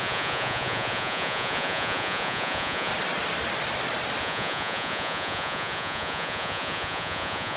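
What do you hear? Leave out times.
Small sliding waterfall and creek.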